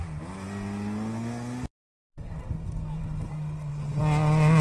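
Rally cars' petrol engines accelerating past. First an Opel Astra rises in pitch through the revs with a brief dip at a gearchange. After a half-second break in the sound about two seconds in, a Renault Clio's engine runs at steady high revs and grows loudest near the end as it passes close by.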